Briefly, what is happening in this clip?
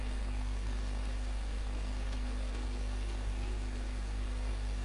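Steady electrical mains hum on the recording, an even low drone.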